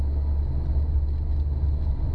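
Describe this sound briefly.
Opel Commodore C's straight-six engine and tyres heard from inside the cabin while driving at low speed: a steady low drone with a faint engine note that rises and falls gently.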